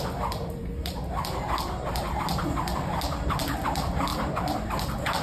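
Jump rope slapping the floor in a steady rhythm, about three taps a second, with high squeaks along with the swings, over a steady low hum.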